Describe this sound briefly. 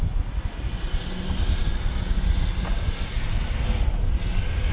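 Pickup truck straining to pull a loaded boat trailer up a slick, wet boat ramp, with its tyres slipping.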